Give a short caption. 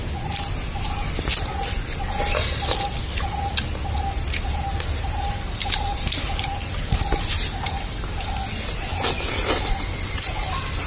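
Rural outdoor ambience.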